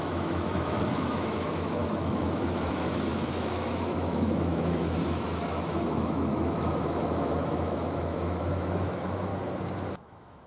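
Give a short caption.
Class 144 Pacer diesel multiple unit arriving at the platform, its diesel engine running with a steady low drone that grows louder as it comes close.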